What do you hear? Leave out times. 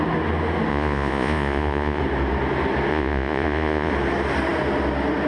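Sport motorcycle cruising at a steady speed through a road tunnel, heard from a camera mounted on the bike: a steady engine drone with road and wind noise.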